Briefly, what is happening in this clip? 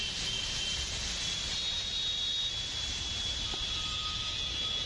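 Heavy rain hissing steadily over the low rumble of traffic, as buses, cars and motorbikes drive through a flooded street.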